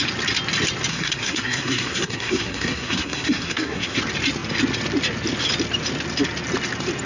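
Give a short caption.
A pair of horses trotting in harness, pulling a four-wheeled carriage: a steady, rapid clicking and rattling from the carriage and harness over a quick run of dull hoofbeats on grass.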